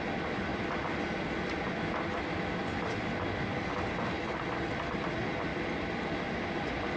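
Cabin noise in a Boeing 737-800 taxiing: the steady rumble and hum of its CFM56 engines at idle, with irregular clicks and rattles as the aircraft rolls along the taxiway.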